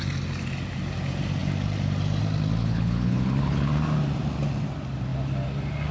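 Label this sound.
car engine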